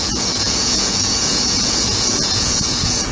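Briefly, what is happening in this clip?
Ultrasonic cleaning tank running, a steady high hiss from the agitated water with a few faint ticks.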